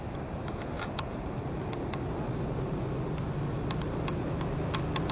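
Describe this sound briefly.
Motor scooter on the move, its small engine running steadily amid the noise of dense motorbike traffic.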